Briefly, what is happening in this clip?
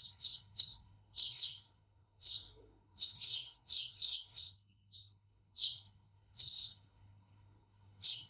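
Small birds chirping in quick runs of short, high chirps.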